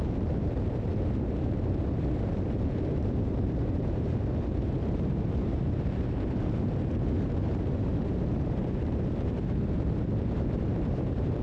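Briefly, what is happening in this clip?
BMW R 1150 R's boxer twin engine running steadily under way, mixed with wind noise on the microphone.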